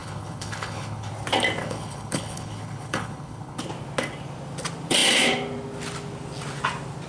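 Charcoal briquettes being added by hand to the coals of a kettle grill at the side of the cooking grate: scattered light clinks and knocks, with one louder clatter about five seconds in.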